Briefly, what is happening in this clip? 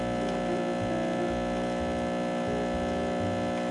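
Breville Infuser espresso machine's vibratory pump humming steadily while it pushes water through the puck to extract an espresso shot.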